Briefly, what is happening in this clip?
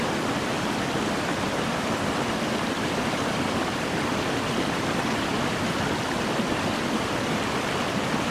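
Shallow rocky stream rushing over stones, a steady, even rush of water.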